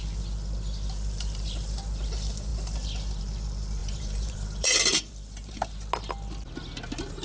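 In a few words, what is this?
running water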